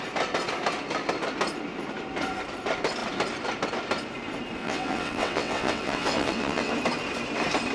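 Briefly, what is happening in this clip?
Passenger coaches rolling past over the station pointwork, their wheels clicking rhythmically over rail joints and crossings, with short high tones coming and going.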